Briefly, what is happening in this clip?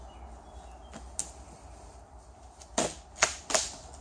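Fibreglass mould transom being prised free of its waxed plug.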